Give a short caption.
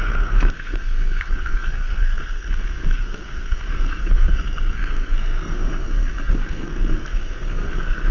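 Mountain bike descending a dirt singletrack at speed, heard from a camera on the rider.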